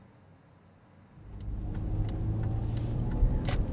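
Car engine and road rumble heard from inside the cabin while driving: a steady low rumble and hum that comes in about one and a half seconds in, after quiet room tone, with a few faint clicks.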